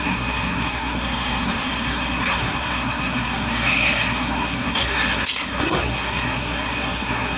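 A domestic cat meows once, about four seconds in, over a steady low hum. A few sharp metal clinks from the steel cooking pot and its lid come between five and six seconds, and these are the loudest sounds.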